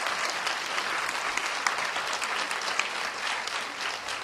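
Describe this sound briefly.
Audience applauding.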